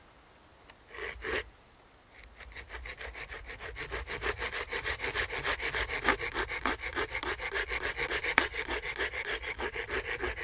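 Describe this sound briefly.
Hand saw cutting a V-notch into a wooden bow drill hearth board in quick, even back-and-forth strokes.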